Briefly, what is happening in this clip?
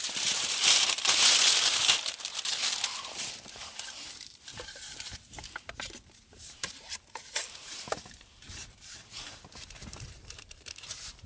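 Plastic food packaging crinkling and tearing by hand as a cup ramyeon is unwrapped, its seasoning packet torn open and its lid peeled back, in several separate bursts.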